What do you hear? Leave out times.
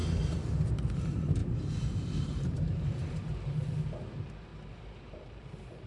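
In-cabin car noise.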